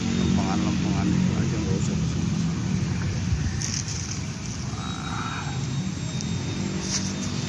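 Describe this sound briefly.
Background murmur of voices over a steady low rumble, with a few light clicks and taps.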